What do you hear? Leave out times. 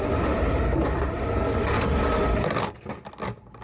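A phone riding in a plastic tray along an airport security X-ray conveyor: the tray rumbles over the rollers with knocks and clatters.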